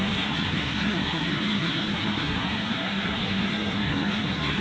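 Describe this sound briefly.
Off-road 4x4's engine running steadily with little change in pitch, with a continuous noise haze over it.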